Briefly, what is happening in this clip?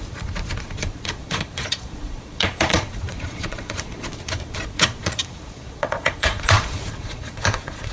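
Irregular small clicks and taps of a screwdriver turning out screws from a laptop's plastic bottom case, with a few louder knocks spread through as the case is handled.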